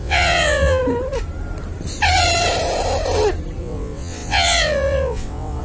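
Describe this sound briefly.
A young Alexandrine parakeet calling over and over during spoon-feeding.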